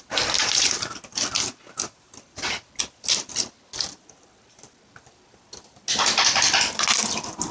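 Sticky peanut butter slime being squeezed and pulled apart by hand, giving soft tearing and crackling noises in irregular bursts as it peels off the fingers, with a longer stretch of it near the end.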